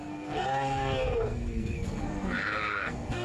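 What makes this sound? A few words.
cattle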